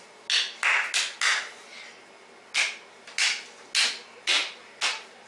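A child clapping his hands: four quick claps near the start, then after a short pause five more at an even pace, about one every half second or so.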